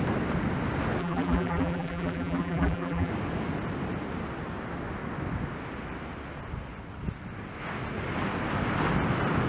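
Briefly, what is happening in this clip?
Surf breaking and washing onto the beach, with wind buffeting the microphone.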